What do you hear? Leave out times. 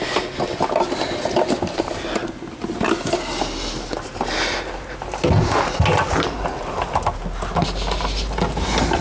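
Irregular clicks, taps and light knocks of hands working cables into a plastic consumer unit enclosure, with a few louder knocks.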